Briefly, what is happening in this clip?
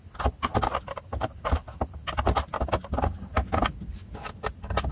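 Hand reassembly of a plastic-cased voltage stabilizer: scattered clicks, knocks and small rattles of the plastic case being handled and turned over, and of screws being driven in with a hand screwdriver.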